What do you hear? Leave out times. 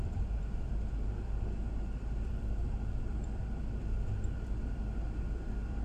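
Car driving at steady speed, heard from inside the cabin: a constant low rumble of engine and tyres on the road, with a faint high whine that drifts slowly in pitch.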